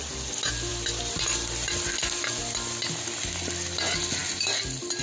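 Green chillies, curry leaves and whole spices sizzling in hot oil in a wide metal pan, with a metal spatula stirring them and clinking and scraping against the pan in many short, irregular strokes.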